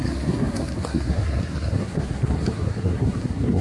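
Wind buffeting the microphone: a low, uneven rumble that swells and dips in gusts.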